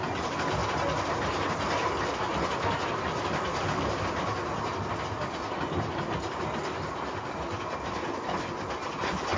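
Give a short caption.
Small narrow-gauge steam locomotive running along the line.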